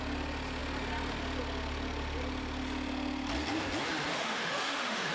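Kawasaki Z H2's supercharged 998 cc inline-four on its stock exhaust, idling steadily. From about three and a half seconds in it is revved in a quick series of throttle blips, the pitch rising and falling with each.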